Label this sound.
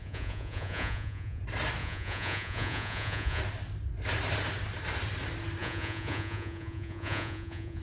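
water tap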